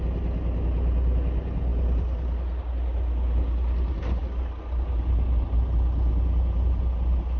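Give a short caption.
Heavy diesel engine of earthmoving machinery running loud and steady with a deep low rumble.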